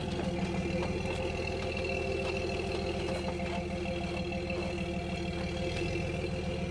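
Jeep Wrangler YJ engine running at low, steady revs as the Jeep crawls slowly over rough ground, with a few faint ticks.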